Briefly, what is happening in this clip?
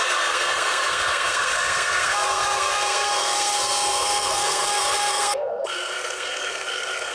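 Radio-controlled excavator's electric motors and gearboxes whining steadily as it digs.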